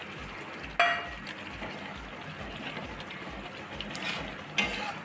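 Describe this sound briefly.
A metal spatula scrapes and clatters against a metal cooking pan as thick, bubbling curry gravy is stirred, over a light sizzle. The strokes come in quick irregular runs.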